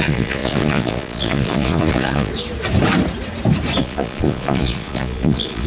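Irregular knocks and scuffs of two boxers' feet and gloves on a wooden deck during sparring, with a bird calling in the background.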